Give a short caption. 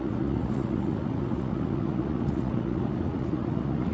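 Steady low rumble of a Boeing 787-9 airliner cabin in cruise flight: airflow and engine noise with no change in pitch or level. A few faint clinks of cutlery against the plate sound through it.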